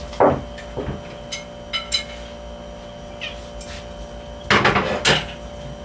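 Kitchen sounds of cooking: scattered knocks and the clatter of dishes and a cupboard, with the loudest clatter about four and a half seconds in, over a steady hum.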